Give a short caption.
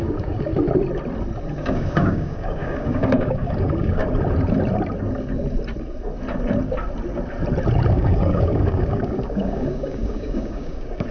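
Underwater water movement and bubbling picked up by a submerged camera: a muffled, continuous low churning rumble that swells and fades, with a few faint clicks.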